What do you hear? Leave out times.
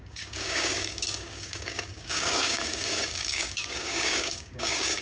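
Granulated silver clinking and rustling in a steel bowl as a hand scoops and stirs through the grains.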